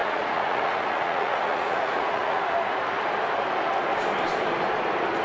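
Steady din of a ballpark crowd, many voices blended into an even wash of noise.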